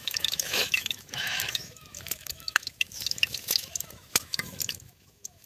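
Open wood fire of sticks and dry leaves crackling under a wok of heating oil: scattered sharp pops and snaps with a couple of brief hisses early on, dying down about five seconds in.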